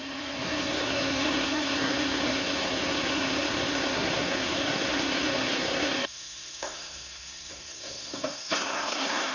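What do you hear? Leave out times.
Impact wrench hammering on the mower-deck spindle nuts to take the pulleys off. It runs in long steady runs broken by brief pauses.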